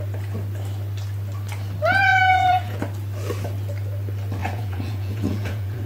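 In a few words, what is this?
cat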